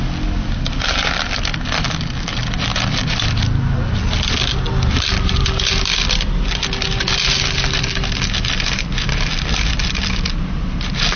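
Dry cat kibble pouring from a crinkling plastic bag and rattling into a small plastic tub, a run of quick clicks and rustles in uneven clusters.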